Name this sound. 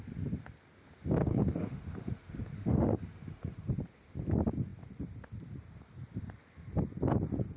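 footsteps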